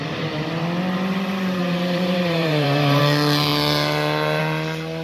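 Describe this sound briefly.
A rally car's engine pulling hard as the car approaches and passes on a gravel road.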